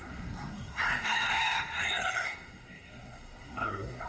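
A rooster crowing once, starting about a second in: a single loud call of about a second and a half that ends on a held note.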